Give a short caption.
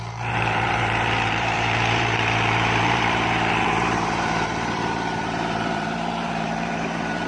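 Farm tractor's diesel engine running steadily under load while it drives a rear-mounted rotavator through the soil.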